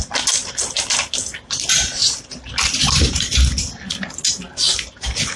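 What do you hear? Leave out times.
An American bully dog licking and lapping at spilled salmon oil: a quick, irregular run of wet mouth-smacking licks.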